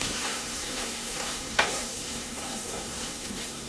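Chopped tomatoes and onions sizzling in a stainless steel frying pan while a spatula stirs them, with a single sharp tap a little under two seconds in.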